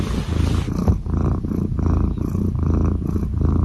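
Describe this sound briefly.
Domestic cat purring steadily and close up, a low continuous rumble with a fast flutter, while it is stroked under the chin.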